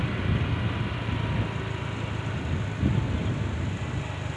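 Steady running noise of a moving road vehicle: a low engine hum under a constant rushing of air and road noise.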